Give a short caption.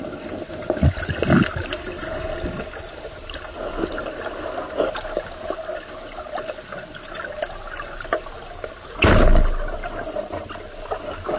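Underwater water noise heard through a diver's camera.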